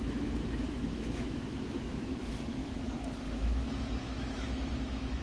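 Steady low rumble with a constant hum and a few faint clicks.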